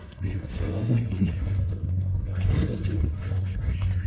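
Boat's outboard engines running with a steady low hum, which starts about half a second in, under faint voices.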